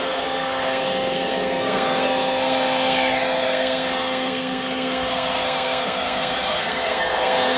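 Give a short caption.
Handheld leaf blower running steadily, blowing leaves across a concrete yard.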